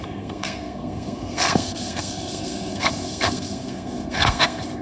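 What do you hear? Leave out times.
Handling noise of rubbing against paper, with a few scattered light clicks and knocks.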